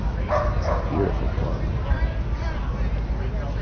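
Outdoor crowd background: voices of people nearby over a steady low rumble, with a brief cluster of louder voice sounds about half a second to one and a half seconds in.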